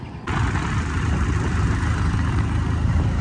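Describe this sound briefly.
A faint low hum.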